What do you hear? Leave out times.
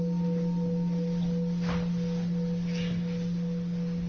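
A struck singing bowl rings on and slowly fades.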